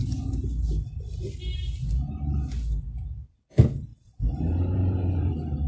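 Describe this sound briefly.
Car engine and road rumble heard from inside the cabin while creeping in slow traffic, a low steady drone that cuts out abruptly a few times.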